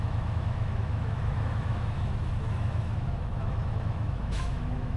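Semi truck's diesel engine running at low speed, heard from inside the cab as the truck manoeuvres, with a short hiss of air from the air brakes about four seconds in.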